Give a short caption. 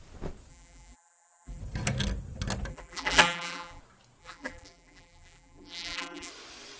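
Wooden wardrobe door being handled and opened.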